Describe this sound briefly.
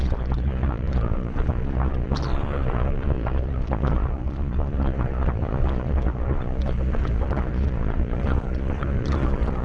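Heavy wind buffeting an action camera's microphone on a windsurf board planing at speed, over the rush of water and spray beneath the hull. A few brief splashes cut through now and then.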